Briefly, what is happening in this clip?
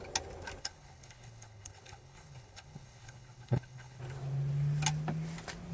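Scattered light metallic clicks and taps of hands working a bench drill press: a drill bit being set in the chuck and a small part placed in a machine vise.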